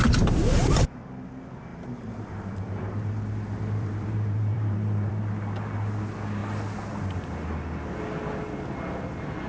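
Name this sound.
car engine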